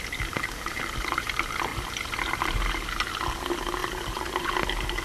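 Clean gasoline poured from a jug into a new spin-on fuel filter canister, a faint trickle as it fills: priming the filter so the electric fuel pump does not have to run dry.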